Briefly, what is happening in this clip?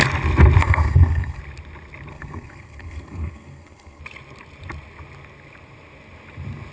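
Water washing and splashing against a sit-on-top sea kayak's bow as it rides through breaking surf, with a low rush of water throughout.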